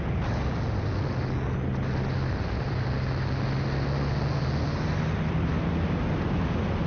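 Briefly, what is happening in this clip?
2014 Yamaha FZ-09's three-cylinder engine running under way.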